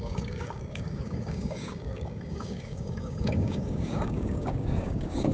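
Wind rushing over the microphone with choppy water lapping around a small fishing boat, a steady low rumble on open water.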